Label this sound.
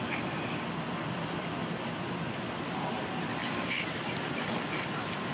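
puppy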